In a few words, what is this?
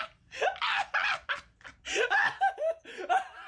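laughter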